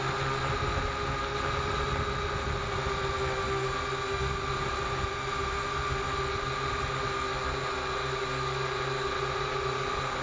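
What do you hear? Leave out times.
Small multirotor drone's electric motors and propellers whining steadily while it hovers, the pitch wavering slightly, over a rough low rumble of wind on the microphone.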